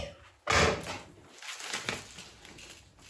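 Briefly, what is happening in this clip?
Plastic nori packet being cut open with scissors and handled, crinkling and rustling in irregular bursts.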